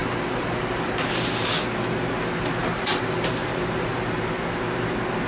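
Vinyl record packaging being handled: a short sliding rustle of a sleeve about a second in, then a sharp click a little past the middle and a fainter one just after. A steady low hum runs underneath.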